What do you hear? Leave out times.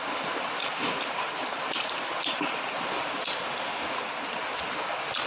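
A person chewing pork and rice close to the microphone, with lip smacks: about nine sharp, irregular wet mouth clicks over a steady background hiss.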